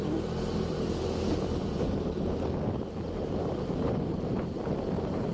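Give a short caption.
Motorcycle being ridden along a road.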